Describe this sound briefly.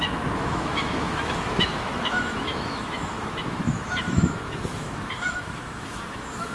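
Pond birdlife calling: honking water-bird calls mixed with many short chirps from small birds, over a steady outdoor background noise.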